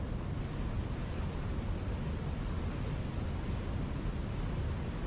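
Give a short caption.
Mountain river rapids and waterfall rushing: a steady, even water noise with no let-up.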